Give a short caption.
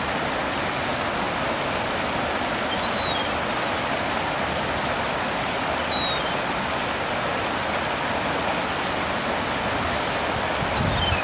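Shallow river water rushing over rocks, a steady hiss.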